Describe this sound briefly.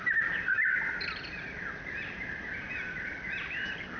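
Birdsong: several small birds chirping and trilling together, with four bursts of quick, louder chirps.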